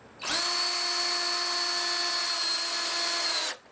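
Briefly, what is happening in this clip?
Cordless drill driving screws into a trailer's sheet-metal skin.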